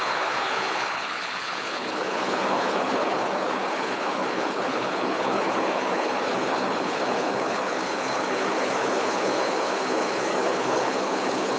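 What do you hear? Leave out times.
Dash 8 Q400's Pratt & Whitney PW150A turboprop engines running at low power with the propellers turning.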